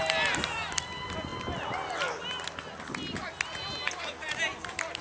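Players' shouts and calls carrying across an outdoor sports pitch during play, with a few sharp clicks among them.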